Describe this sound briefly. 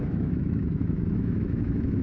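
Superbike engines.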